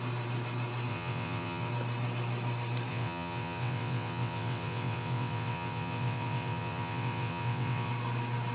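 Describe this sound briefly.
Steady low hum with a few faint, steady higher tones above it and no change in level.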